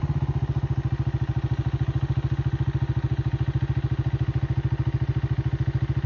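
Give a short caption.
Honda motorcycle's single-cylinder four-stroke engine idling steadily with an even, rapid beat.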